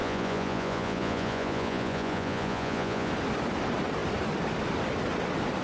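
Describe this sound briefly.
Small waterfall pouring into a rocky pool.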